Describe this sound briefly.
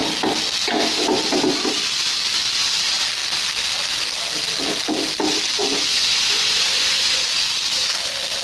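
Chopped onion sizzling steadily in oil in a nonstick frying pan.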